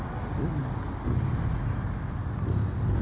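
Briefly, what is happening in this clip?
Motor vehicle engine running close by over road and traffic noise.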